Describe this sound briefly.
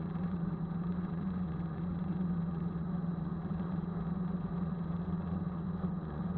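Rans S-7S Courier light aircraft's engine and propeller in flight.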